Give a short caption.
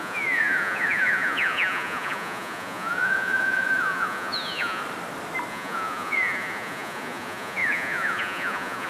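Steady rush of a mountain stream cascading over rocks. Over it, birds keep calling.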